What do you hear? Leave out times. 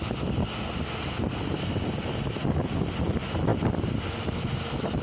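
Loud, steady wind rush over the microphone at the open side window of a moving truck's cab, with the truck's engine and road noise rumbling underneath.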